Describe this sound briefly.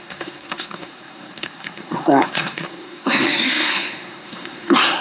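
Laptop keyboard being typed on: faint, scattered keystroke clicks.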